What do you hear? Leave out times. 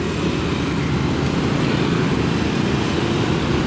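Motorbike riding at cruising speed in road traffic: a steady engine drone under a continuous rumble of wind and tyre noise.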